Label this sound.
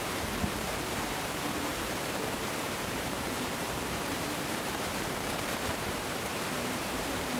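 ambient noise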